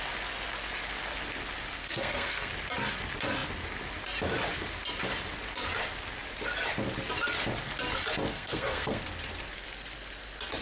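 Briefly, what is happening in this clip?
Chicken frying in butter in a wide, flat steel karahi, sizzling steadily, while a spatula scrapes and clinks against the pan as it is stirred.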